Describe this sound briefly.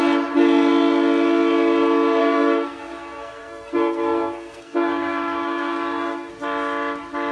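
Nathan Airchime K3HA three-chime train air horn blowing a run of long, loud chord blasts with short breaks between them, the chord changing a few times.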